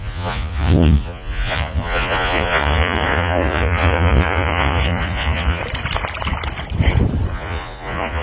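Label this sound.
dog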